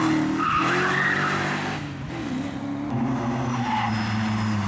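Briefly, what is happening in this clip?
Rally cars driven hard one after another through a tyre chicane. Their engines rev up and down as they brake, shift and accelerate, and their tyres squeal on the tarmac.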